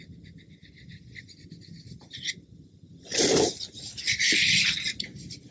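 A paper tissue rustling as it is pulled out and handled, with a sudden loud rustle about three seconds in and a second of crinkling after it. Around it there is faint scratching of a brush being worked over watercolour paper to lift paint.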